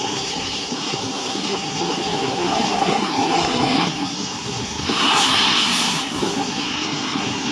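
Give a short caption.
Diesel engine of a HOWO 6x4 tractor truck running as the truck drives slowly up.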